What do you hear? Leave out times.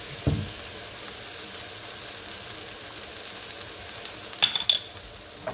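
A sauce-dipped corn tortilla frying in hot oil in a skillet, with a steady sizzle.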